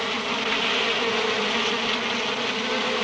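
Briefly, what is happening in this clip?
A swarm of disturbed honeybees buzzing as a honey badger breaks into their hive.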